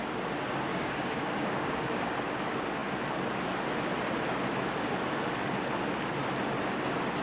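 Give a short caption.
Whitewater pouring over a steep creek drop: a steady, unbroken rush of water.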